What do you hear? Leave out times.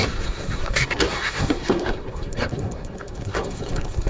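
A fishing reel is being wound during the fight with a kingfish, among the knocks, water and wind noise of a small boat on open water, with a steady low hum underneath.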